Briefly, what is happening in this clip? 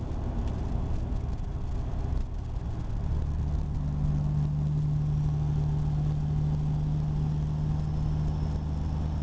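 Vehicle engine and exhaust heard from inside the cab at highway speed: a steady, low drone over road noise.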